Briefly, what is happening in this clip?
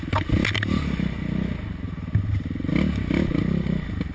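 Dirt bike engine running at constantly changing revs as it is ridden over rough trail, with frequent sharp knocks and rattles.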